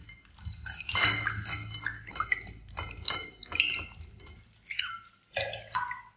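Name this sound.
vegetable peeler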